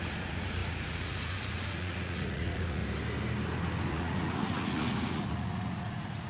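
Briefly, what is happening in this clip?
Heavy road traffic passing close by: trucks, a bus and a tractor pulling a trailer, their engines humming under continuous tyre and road noise that swells a little as each one goes past.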